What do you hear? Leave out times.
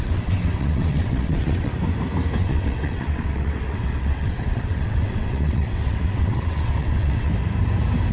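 Florida East Coast freight cars rolling past close by.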